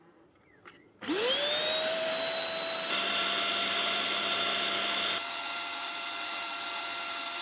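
Silvercrest SMS 300 A1 handheld anti-dust-mite vacuum cleaner switching on about a second in: its motor spins up with a quickly rising whine, then runs steadily with a high-pitched whine over a hiss of air. It is loud, about 87 dB(A) at 15 cm.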